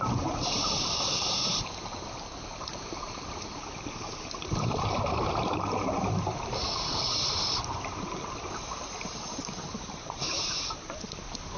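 Scuba regulator breathing heard underwater. A low rush of exhaled bubbles comes at the start and again about four and a half seconds in, each followed by a hissing inhale through the regulator, and there is one more brief hiss near the end.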